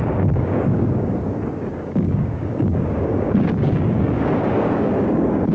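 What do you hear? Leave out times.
Heavy coastal artillery firing.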